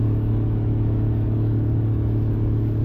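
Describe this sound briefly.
Combine harvester running steadily with a deep, even hum while its unloading auger empties soybeans into a semi's hopper trailer.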